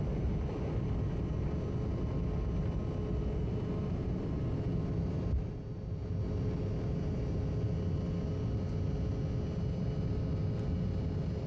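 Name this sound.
jet engine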